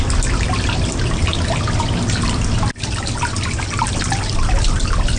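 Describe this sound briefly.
Water trickling and dripping from tier to tier of a small tabletop cascade fountain into its basin: a steady splashing trickle full of small drips, over a low steady hum.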